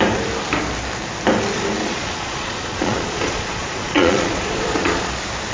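Spatula stirring thick tomato masala gravy in a nonstick kadhai, knocking and scraping against the pan about seven times, each knock with a brief ring. Under it the gravy sizzles with a steady hiss.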